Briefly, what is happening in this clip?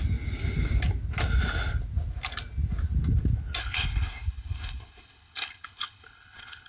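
Saw chain being worked by hand onto a chainsaw's guide bar and clutch sprocket: scattered small clicks and rattles of the chain links.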